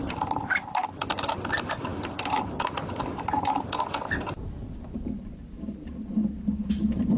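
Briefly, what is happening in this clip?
Steel screwdrivers clicking and scraping in the holes of a garage door torsion spring's winding cone as the spring's tension is walked back by hand.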